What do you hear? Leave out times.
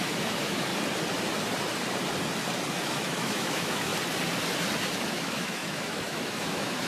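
Vehicles driving through floodwater on a road, their tyres splashing and throwing up spray over the steady rush of overflowing brook water.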